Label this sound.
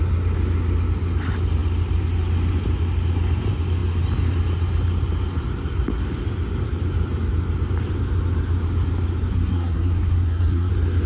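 diesel railcar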